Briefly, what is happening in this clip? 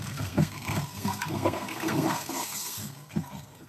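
Bushes and twigs brushing and scraping along the body of a Jeep Cherokee XJ as it creeps through a narrow overgrown track, a rushing, crackling noise over the engine's low hum.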